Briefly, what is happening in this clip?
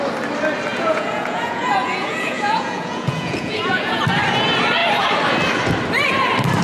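Volleyball rally in an arena: players calling out and a few sharp hits of the ball.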